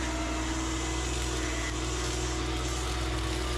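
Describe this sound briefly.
CAT 304 mini excavator's diesel engine running steadily at work while its brush-cutter mulching head grinds through wood and brush, with a few sharp cracks of splintering wood.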